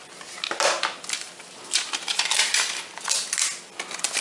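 Rustling and a scatter of sharp clicks and taps from a red cardboard paperwork pack from a phone box being turned over and opened by hand, with the loudest snap about a second in.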